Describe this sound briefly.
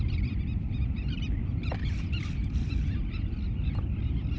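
Birds calling over and over in short, irregular calls, over a steady low rumble.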